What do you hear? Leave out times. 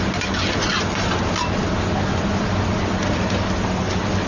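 Steady low hum and hiss of a street-food griddle stall.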